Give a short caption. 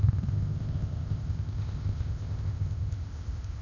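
Side-by-side UTV's engine running steadily on a dirt trail, with a few knocks and rattles.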